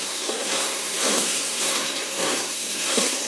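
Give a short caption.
Chopped vegetables sizzling in coconut oil in a clay pot as chilli powder is stirred in with a spoon, the spoon scraping the pot now and then.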